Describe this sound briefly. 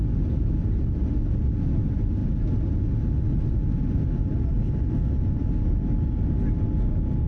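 Steady, loud cabin rumble of a Boeing 787 Dreamliner climbing after takeoff: engine and airflow noise heard from inside the passenger cabin, with a faint steady tone running above it.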